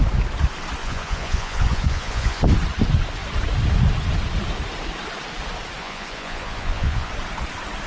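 Shallow stream running over rocks, a steady rushing hiss, with irregular low buffeting rumbles of wind on the microphone; the strongest bump comes about two and a half seconds in.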